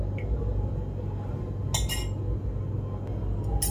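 Two light clinks of glass dishes being handled and set down, one about two seconds in and one near the end, over a faint steady low hum.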